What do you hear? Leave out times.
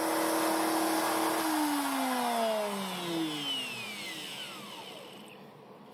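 Table-mounted router with a round-over bit running at a steady high whine while cutting a profile on the edge of a spalted maple box.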